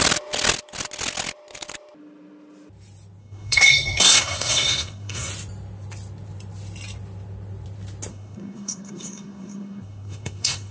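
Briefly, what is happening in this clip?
Short lengths of steel square tubing clinking and knocking as they are handled and set down on a concrete floor, in scattered clusters of sharp metallic taps.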